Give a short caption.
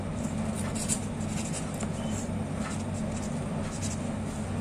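Pen writing on paper in short strokes, over a steady low hum.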